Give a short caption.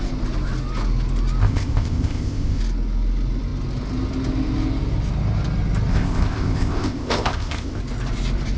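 Fendt tractor's diesel engine running steadily under load, heard from inside the cab while it pushes snow with a front-mounted implement; its pitch drifts slightly up and down.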